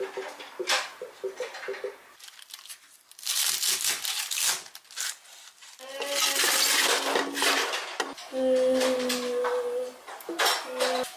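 Fresh spinach leaves crinkling and crunching as they are handled and their root ends cut with a knife on a wooden board, in two loud bursts. A steady pitched whine follows.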